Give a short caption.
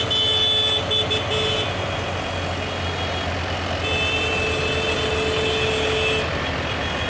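Convoy of tractors and lorries passing with their diesel engines running, a low continuous rumble.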